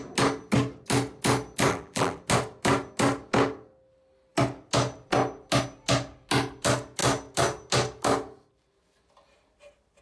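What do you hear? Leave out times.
Hammer striking the metal housing of a ceiling exhaust fan to knock it loose.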